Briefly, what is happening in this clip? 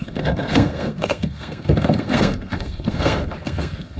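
A plastic cable protector being pressed into a knockout hole in a steel electrical panel, and cable fed through it. Irregular clicks and knocks, with plastic and wire rubbing against sheet metal.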